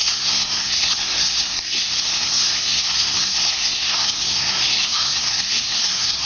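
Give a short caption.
Hand-held abrasive scrubbing across the inside of a cast iron skillet, sanding the rough cast surface smooth.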